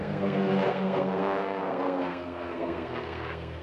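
Propeller engines of a three-plane aerobatic formation droning loudly overhead, with the pitch shifting as the aircraft manoeuvre. The sound eases off after about two and a half seconds.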